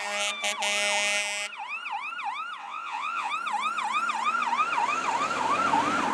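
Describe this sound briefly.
Fire engine responding: its engine runs as it pulls out.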